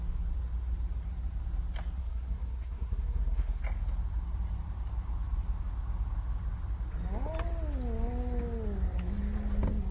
cat on heat
cats on heat at night